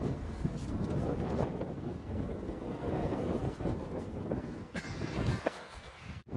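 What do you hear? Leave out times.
Heavy wind noise buffeting a camera microphone carried on a small dog's back, a continuous rumbling rush that swells and dips.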